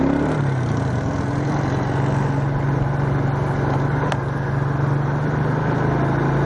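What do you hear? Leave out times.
Motorcycle engine running steadily under way, mixed with road and traffic noise.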